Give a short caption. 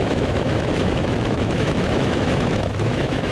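Wind rushing over the microphone of a moving motorcycle, with the engine running underneath.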